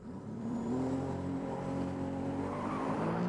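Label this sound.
jet ski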